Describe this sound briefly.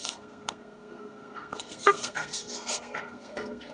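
Handling noise from a hand-held phone: scattered rustling and scraping in two bursts.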